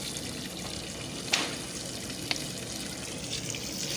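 Water gushing steadily from a submersible borewell pump's discharge pipe and splashing onto paving stones, the pump running and delivering water. Two brief sharp clicks sound about a second and a half and two and a half seconds in.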